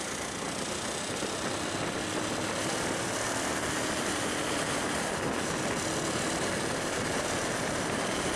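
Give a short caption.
Motorcycle riding along a road: steady wind rush on the microphone over the engine and tyre noise.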